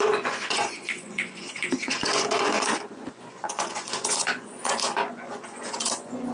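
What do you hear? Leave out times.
Irregular light metallic clicks and clinks as clutch friction and steel plates are handled and slid into the clutch basket of a Honda CBR250 MC22 engine.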